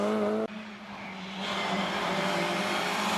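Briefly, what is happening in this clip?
Renault Clio RS N3 rally car's four-cylinder engine driven hard, its revs rising and falling with gear changes and lifts through bends. There are several passes cut together.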